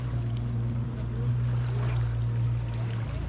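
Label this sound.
ocean waves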